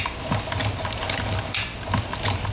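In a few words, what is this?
camera crank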